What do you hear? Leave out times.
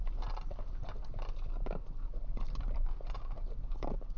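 A dog eating from a bowl, with irregular crunches and clicks, over a wood fire crackling in a stone fireplace.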